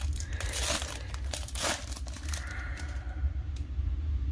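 Foil wrapper of a 1991-92 Pro Set Platinum hockey card pack crinkling and tearing as it is ripped open. The crackling is loudest in the first two seconds, with sharp snaps near one and two seconds in, then turns into quieter handling.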